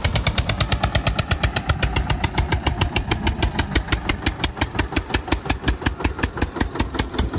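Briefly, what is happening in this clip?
Eicher 242 tractor's diesel engine chugging with a rapid, even beat as it drives through mud and standing water, growing louder as it approaches and stays close.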